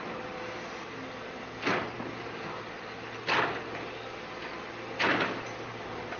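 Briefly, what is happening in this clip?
Liebherr R926 compact excavator running steadily on a slope.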